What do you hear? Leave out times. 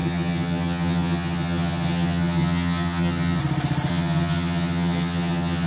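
Hightop HT10 mini excavator's engine running steadily under working load as the boom and bucket dig, heard loud and close from the machine itself.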